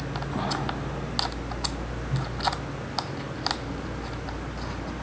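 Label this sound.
controller joystick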